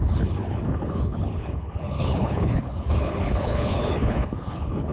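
Double-stack intermodal freight train rolling past: steel wheels rumbling and clacking along the rail as the well cars go by, with a faint thin wheel squeal about three and a half seconds in.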